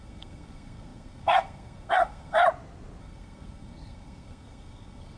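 A Shiba Inu–type dog barking three times, short sharp barks starting about one and a half seconds in, all three within about a second and a half.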